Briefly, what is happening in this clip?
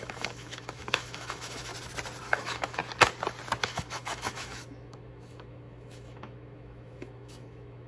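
Yellow paper mailer envelope being worked open by hand.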